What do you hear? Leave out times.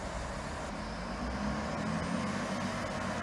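Class 166 diesel multiple unit drawing slowly into the station, its diesel engines humming and getting louder as it nears.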